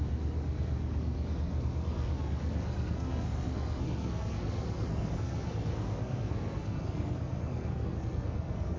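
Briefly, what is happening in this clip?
City street traffic.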